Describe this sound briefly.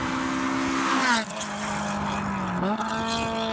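Honda Integra DC5 Type R's tuned K20A four-cylinder on a Spoon N1 exhaust with decat and headers, driven hard past the microphone.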